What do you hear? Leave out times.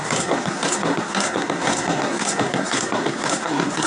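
Galaxo PRO780LB crash-lock folder-gluer running.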